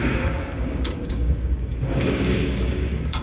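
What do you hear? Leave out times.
A few sharp metal clicks and taps from a screwdriver and small parts being worked on a printer carriage's printhead support plate.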